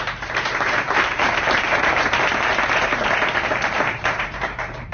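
Audience applauding: many hands clapping, starting abruptly and dying down near the end.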